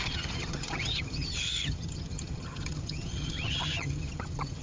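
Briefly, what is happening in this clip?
Eurasian coots and mallards calling while they feed.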